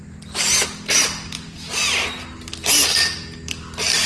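Power drill run in about five short bursts, its motor pitch gliding up and down with each trigger pull.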